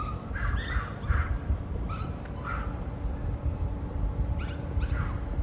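Crow cawing: harsh, short calls in groups of two or three, about half a second apart, repeated three times.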